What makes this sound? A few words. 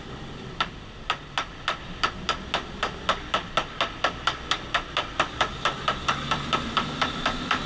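hammer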